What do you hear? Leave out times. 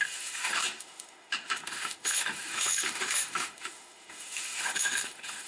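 Socket ratchet loosening the muffler bolts on a small Tecumseh engine: its pawl clicking in short bursts on each back-stroke, with light metal clinks of the socket and handle.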